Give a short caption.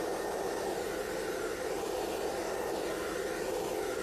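Handheld hair dryer blowing steadily, its air aimed down onto a wet canvas to push the acrylic paint across it in a Dutch pour; the rush swells slightly now and then as it is moved.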